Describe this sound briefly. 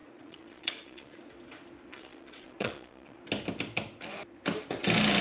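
Makita cordless drill/driver driving screws to mount a steel sub panel. It runs in several short bursts with clicks and clatter between them.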